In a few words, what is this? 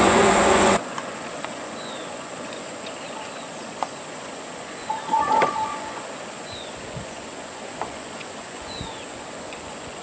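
outdoor ambience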